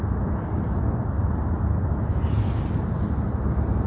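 Steady low outdoor background rumble with no distinct events, the kind of hum that distant traffic or wind on a microphone makes.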